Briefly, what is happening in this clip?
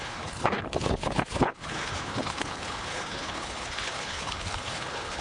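Mountain bike riding over a rocky gravel trail: a steady crunching and crackling of tyres on grit and stones with wind buffeting the microphone.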